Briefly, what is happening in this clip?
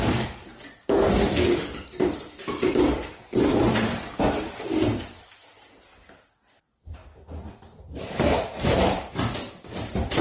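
A false wooden ceiling beam being pulled off the ceiling and handled: rapid cracks, knocks and scraping of timber against the ceiling, in several separate bursts.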